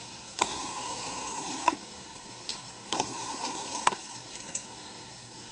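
Ring-tailed lemur eating willow leaves: two stretches of leafy rustling and chewing, each about a second long, with a few sharp ticks in between.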